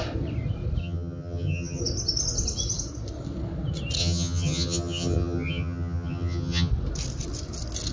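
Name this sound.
kindling fire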